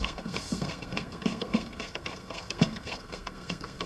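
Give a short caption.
Small screws being driven by hand with a screwdriver into an RC boat's aluminium skid plate.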